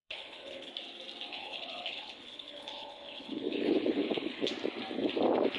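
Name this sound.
rain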